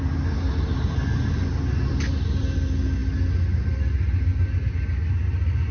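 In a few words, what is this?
passenger train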